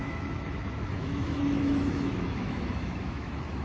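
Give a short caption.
Double-deck regional train coaches rolling past at low speed as the train pulls away: a steady rumble of wheels on the rails.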